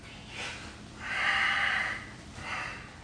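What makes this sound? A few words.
breathing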